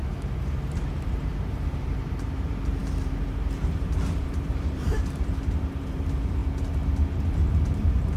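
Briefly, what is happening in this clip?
Inside a moving single-deck bus: the low, steady rumble of its engine and road noise.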